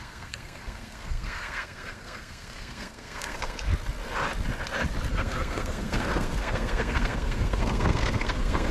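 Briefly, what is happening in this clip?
Mountain bike riding down a loose dirt singletrack: tyres crunching over the dirt and the bike rattling over bumps, with wind rumbling on the microphone.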